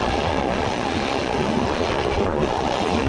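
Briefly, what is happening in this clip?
Class 66 diesel locomotive 66108 passing at speed with a long intermodal container train.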